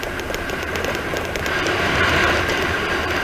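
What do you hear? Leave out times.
Steady wind rushing over the microphone of a camera on a bicycle descending fast, with tyre rumble on the asphalt underneath.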